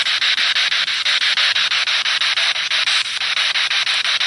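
Radio static from a scanning radio used as a ghost box: a steady hiss chopped about seven or eight times a second as it sweeps, with a brief louder crackle near the end.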